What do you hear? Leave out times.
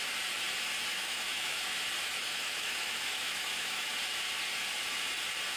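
Small electric fluid-extraction pump sucking power-steering fluid out of the reservoir through a thin tube: a steady hiss of suction.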